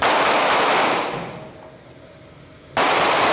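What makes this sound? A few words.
pistol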